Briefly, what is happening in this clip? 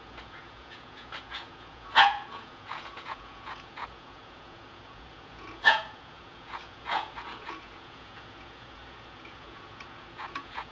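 A dog giving a few short barks.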